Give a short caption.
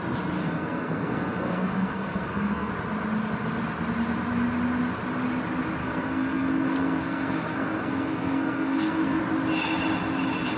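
A tugboat's diesel engine drones steadily.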